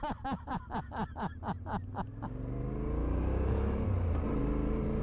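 A voice in a quick run of short, evenly spaced bursts, then the Yamaha Ténéré 700's parallel-twin engine pulling away: its pitch rises for about a second and a half and then holds steady.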